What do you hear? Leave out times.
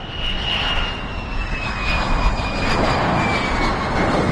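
F-35A fighter's single turbofan engine on approach with gear down: a high whine that drifts lower in pitch over a jet roar that grows louder as it nears.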